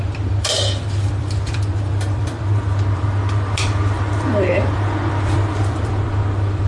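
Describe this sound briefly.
Sharp plastic clicks of hair clippers being handled while a guard is fitted: three of them.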